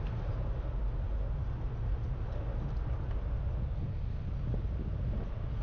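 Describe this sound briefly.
Steady low rumble of wind on the microphone of a moving bicycle, with road and traffic noise behind it.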